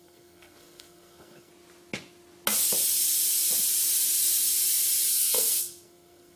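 Compressed air hissing at the air-driven EFCO TSV-150 safety-valve lapping machine: a single sharp click, then a loud steady hiss that starts abruptly about two and a half seconds in and cuts off about three seconds later.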